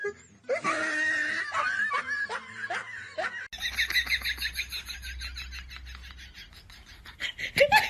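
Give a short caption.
People laughing hard in a few short clips that change abruptly.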